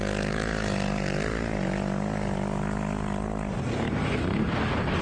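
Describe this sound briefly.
Engine of a CFMOTO ATV on Camso snow tracks running steadily under load while riding through snow.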